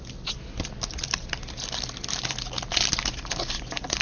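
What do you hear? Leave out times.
A football trading card pack's wrapper being torn open and crinkled by hand.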